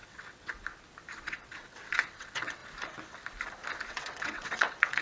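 Small spoon stirring and scraping a damp, crumbly baking-soda paste in a small cup: irregular light clicks and scrapes.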